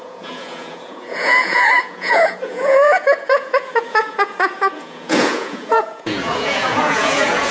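High-pitched laughing: two drawn-out laughs, then a quick run of short 'ha' bursts at about five a second, ending in a breathy gasp. Near the end it gives way to room chatter.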